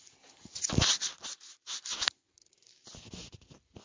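Close-miked eating sounds: bites and chewing with crunching and sharp mouth clicks, in irregular bursts with short gaps, the loudest about half a second in.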